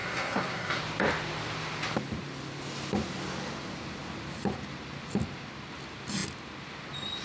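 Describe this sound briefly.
Heavy cleaver chopping a galangal root on a thick wooden chopping block.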